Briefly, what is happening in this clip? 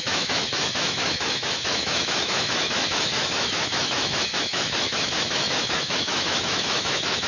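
Kirtan percussion interlude.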